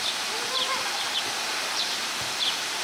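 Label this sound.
bird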